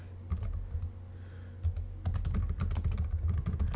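Typing on a computer keyboard: a few scattered key clicks, then a quick run of keystrokes from about halfway in.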